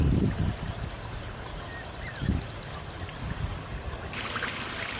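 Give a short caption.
Steady hiss of a large pot of biryani boiling over a wood fire, with scattered faint clicks.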